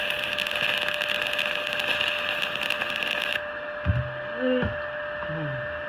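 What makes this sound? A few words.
welding arc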